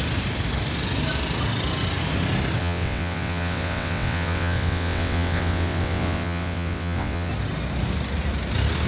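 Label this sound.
truck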